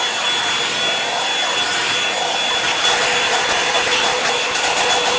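Revlon One-Step paddle-brush hair dryer running on its highest setting: a steady high motor whine over a loud rush of air.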